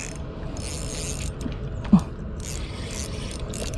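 Fishing reel's mechanism ticking and whirring in repeated spells as line is wound in against a hooked fish.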